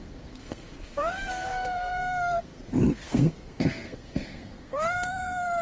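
A kitten meowing twice, two long drawn-out meows a few seconds apart, each rising at the start and then held steady: begging for more food. A pair of short dull thumps, the loudest sounds here, comes between the two meows.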